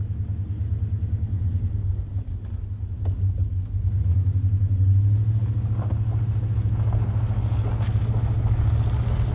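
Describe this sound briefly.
A 2000 Dodge Ram pickup's engine runs with a steady low drone, heard from inside the cab as the truck pulls away.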